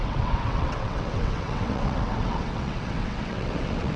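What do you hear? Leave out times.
Road traffic noise: cars going by, a steady rush of noise.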